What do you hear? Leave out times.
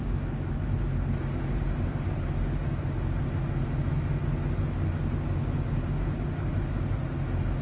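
Ship's engines and machinery giving a steady low drone heard inside a cabin.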